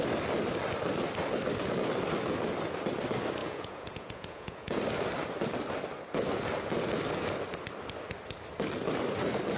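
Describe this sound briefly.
Vulcan 1.3G 100-shot Pyro Fantasy firework cake firing.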